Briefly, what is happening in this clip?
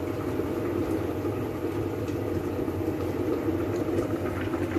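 Pot of water with vermicelli boiling at a steady bubble.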